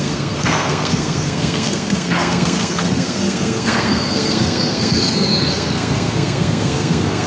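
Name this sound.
leaf rustling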